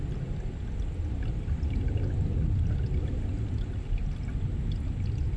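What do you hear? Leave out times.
Shallow stream flowing over rocks.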